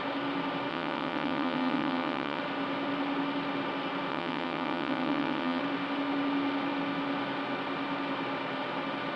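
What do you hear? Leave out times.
Cisco Catalyst 5509 switch chassis running while it starts up: its cooling fans and power supplies give a steady whir with a humming tone that swells and fades slightly.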